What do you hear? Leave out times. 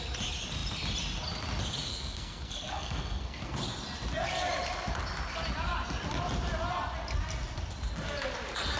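Indoor basketball play on a wooden gym floor: the ball bouncing, sneakers squeaking and players calling out to one another.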